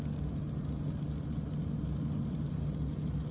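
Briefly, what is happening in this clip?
Steady road noise inside a moving car on a wet road: engine and tyre noise with a constant low drone.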